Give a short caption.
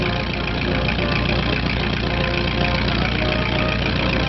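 Engine idling steadily with an even low pulse.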